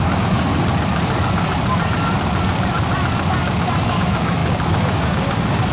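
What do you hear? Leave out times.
Several motorcycle and chopper engines idling together at close range, a steady loud rumble.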